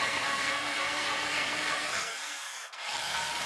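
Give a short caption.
Cordless drill cutting down through plywood, a steady whine with a grinding edge.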